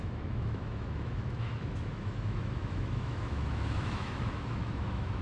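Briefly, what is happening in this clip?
Urban street ambience: a steady low rumble of city noise.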